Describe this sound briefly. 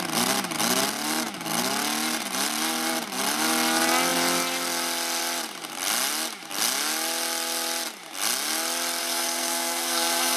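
Model inline four-cylinder aero engine turning a propeller on a test stand.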